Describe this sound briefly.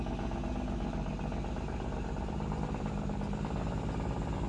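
Truck engine running steadily under way, heard from inside the cab on a gravel road.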